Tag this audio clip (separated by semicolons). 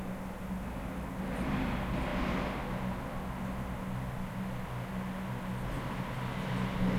ambience; city; covid; curfew; downtown; field-recording; lockdown; quebec; quebec-city; soundscape